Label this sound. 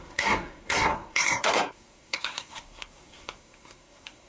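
hammer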